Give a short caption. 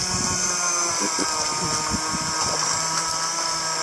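Outrigger fishing boat's engine running steadily.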